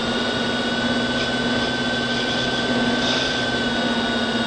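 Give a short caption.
Electric motor whine and wind rush picked up by the onboard camera of an FPV model aircraft in flight.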